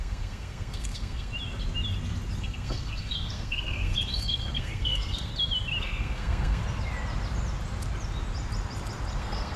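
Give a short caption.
Several bursts of quick, high bird chirps, a few notes at a time, over a steady low background rumble.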